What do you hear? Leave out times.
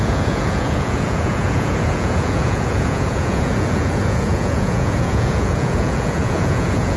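Nugget Falls, a large waterfall, pouring down a rock face: a steady, even rush of falling water.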